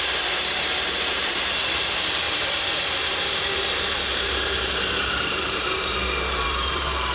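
Abrasive cut-off saw (chop saw) motor running free without cutting, a loud steady whir. About two seconds in, its pitch begins to fall slowly.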